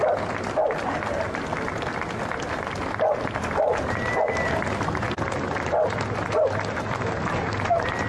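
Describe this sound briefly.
Crowd lining a street applauding politely as a slow funeral procession of cars passes.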